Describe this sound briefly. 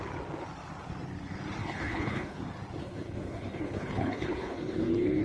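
Off-road 4x4 trials buggy engine revving hard under load on a hill climb.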